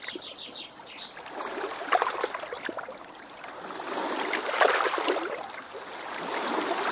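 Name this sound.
river water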